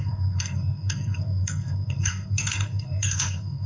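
Metal spoon scraping and clinking against a small glass bowl as thick cream is scraped out: a string of short clinks and scrapes, about two a second, louder in the second half.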